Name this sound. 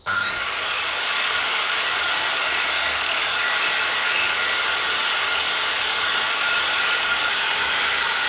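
circular saw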